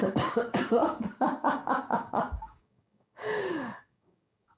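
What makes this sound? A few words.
laughter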